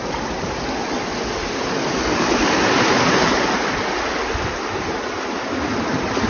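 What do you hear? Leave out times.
Sea waves washing in over a rocky shore.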